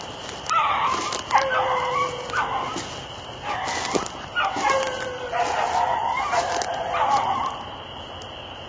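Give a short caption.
Beagles baying as they run a rabbit.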